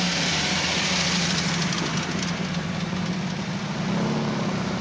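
Classic car engines running at low speed as a C1 Chevrolet Corvette and then a 1955 Chevrolet pass close by, a steady engine note that swells briefly near the end.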